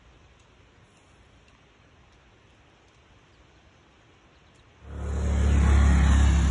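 A faint steady hiss with a few light ticks. About five seconds in, a sudden loud rush of wind and rain noise hits the microphone, heavy and rumbling in the low end, and carries on to the end.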